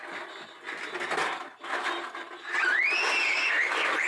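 Plastic toy push mower rattling as it rolls over a tile floor. Near the end comes a high-pitched squeal that rises and holds for about a second.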